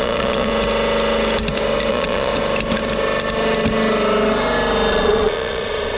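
Hydraulic press running with a steady hum while its ram crushes a plastic alarm clock, with sharp cracks and splintering as the casing and face glass break. Near the end the hum changes pitch.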